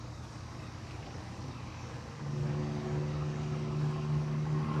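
A motor vehicle's engine running with a steady low hum that grows louder about two and a half seconds in.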